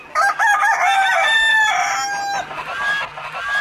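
Rooster crowing once: a few short notes, then one long held note. Fainter short calls follow near the end.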